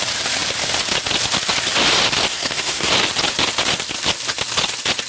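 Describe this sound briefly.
Glory coin counter counting a hopper of quarters: a fast, continuous rattle of coins feeding through the machine and dropping down its chute into a bucket.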